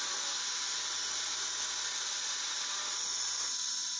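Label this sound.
air duster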